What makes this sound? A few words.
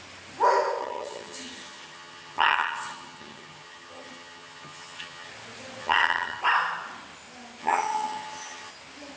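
dog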